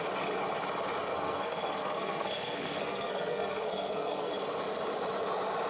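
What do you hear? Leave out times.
Aérospatiale Alouette-family light turbine helicopter flying overhead: steady rhythmic rotor chop under a constant high turbine whine.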